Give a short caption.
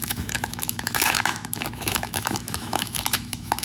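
Plastic wrapper of a trading-card pack being torn open and crinkled by hand: a run of irregular crackles.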